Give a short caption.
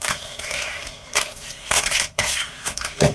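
Die-cast Hot Wheels cars running along plastic Trick Tracks and knocking into the stunt pieces, each stunt setting off the next car.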